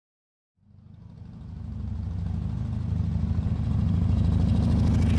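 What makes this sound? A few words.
motorcycle engine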